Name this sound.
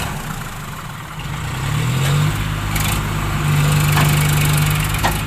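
tractor engine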